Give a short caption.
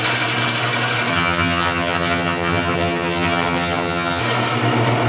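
Bandsaw running with a steady hum while a 45-degree notch is cut into a small lacewood whistle blank.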